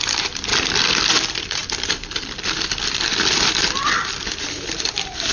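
Packaging crinkling and rustling as a box is opened and its contents handled, with one sharp click about a second in.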